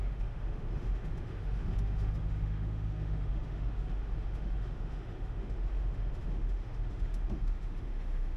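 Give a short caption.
Semi truck's diesel engine running from inside the cab as the truck rolls slowly, a steady low drone whose pitch shifts a little with the throttle.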